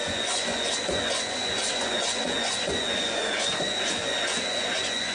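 Stick blender running in a tall stainless-steel beaker with a steady high motor whine, blending olive oil into mayonnaise as it is poured in. Irregular clicks and knocks come from the blender head moving against the metal beaker.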